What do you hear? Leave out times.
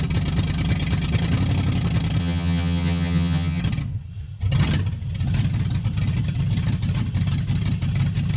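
Chevy 5.3 LM7 V8 in an LS-swapped Dodge Dakota, on a freshly installed Holley Terminator X, catching and running roughly, its revs rising and falling unevenly, with two brief drops in the sound. It runs terribly because the idle screw on the throttle body still needs adjusting.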